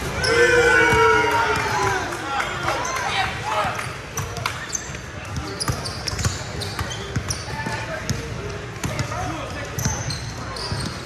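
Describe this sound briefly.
A basketball bouncing on a hardwood court during play, with voices of players and onlookers echoing in a large gym.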